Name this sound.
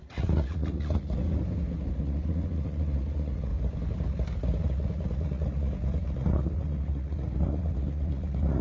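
motorcycle engine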